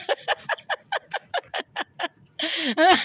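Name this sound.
woman's voice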